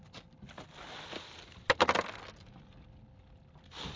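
Ice cubes being dumped into a fish cooler and clattering over the catch to slush it: a rush followed by a loud clinking, crunching burst about two seconds in, and a shorter one near the end.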